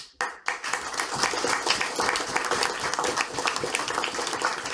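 Audience applauding: a few first claps, swelling within about a second into steady clapping from many hands.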